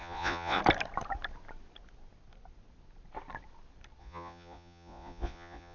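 Water splashing as a hooked pike thrashes at the surface: a burst of splashing about half a second in, then a few smaller splashes and a sharp knock in the second half.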